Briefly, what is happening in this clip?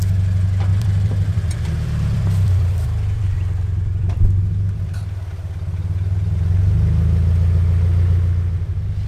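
Car creeping forward at low speed.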